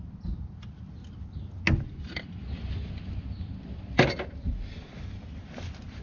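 A few sharp metal clanks and knocks from an engine-mount bracket being handled and worked loose on a golf cart's frame, the loudest about one and a half seconds in and again just over three and a half seconds in, over a low steady rumble.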